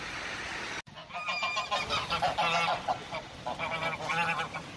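Geese honking close by: two bouts of loud, repeated nasal honks, the first starting about a second in and the second just before four seconds in.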